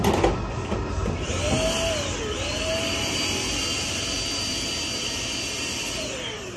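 A couple of knocks, then a small electric motor switches on about a second in. It runs steadily with a high whine over a hiss and winds down near the end.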